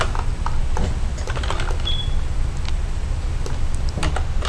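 Computer keyboard keys pressed now and then, a scattering of separate light clicks at uneven spacing, over a faint low hum.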